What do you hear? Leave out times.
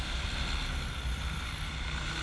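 Hozaka 150 GNX motorcycle on the move: its 150 cc engine running steadily at road speed, under a heavy rumble of wind on the microphone.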